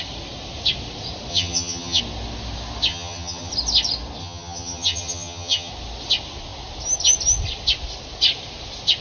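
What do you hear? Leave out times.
Birds calling outdoors.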